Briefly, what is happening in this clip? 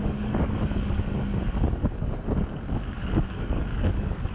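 A vehicle driving, its engine hum coming and going under heavy wind rumble on the microphone.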